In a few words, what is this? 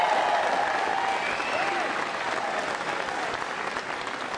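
crowd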